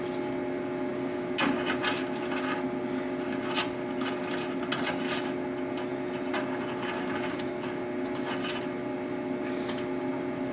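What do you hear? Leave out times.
Metal clicks and knocks as a welder's ground clamp is fitted to the steel workpiece by hand, a dozen or so short, irregular handling sounds. A steady hum runs underneath.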